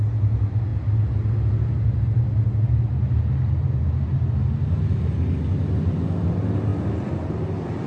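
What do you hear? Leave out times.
A field of dirt-track race cars running laps, engines loud and swelling as the pack passes.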